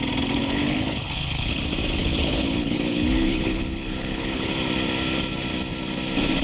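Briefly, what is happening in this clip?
Enduro dirt bike engine running under load while riding off-road, its revs rising and falling again and again as the throttle is worked over rough ground, with a steady high hiss over it.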